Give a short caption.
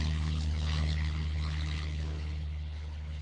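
Saab 2000 turboprop airliner on landing approach: a high turbine whine that falls slightly in pitch over broad engine and propeller noise, growing louder.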